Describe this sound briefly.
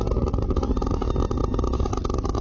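Distant launch roar of SpaceX's Super Heavy Booster 9 and its 33 Raptor engines during ascent: a loud, steady low rumble.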